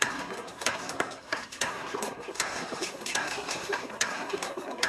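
Kawasaki GPz900R front fork stanchion being slide-hammered out of its fork leg: sharp metal-on-metal knocks about twice a second, each ringing on, as the stanchion is yanked hard against the fork leg to drive out the old fork seal.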